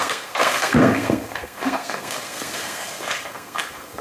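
Plastic film rustling and crackling as a long peat core in its tray is handled on a lab bench. One sharp knock comes about a second in, then smaller knocks and rustles.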